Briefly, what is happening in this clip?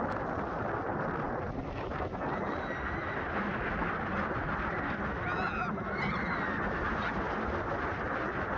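Steel roller coaster train running at speed on its track, a steady rumble under heavy wind rushing across the microphone.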